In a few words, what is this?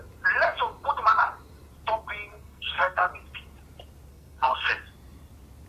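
phone speaker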